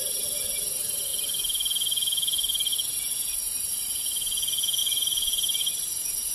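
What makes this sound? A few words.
cricket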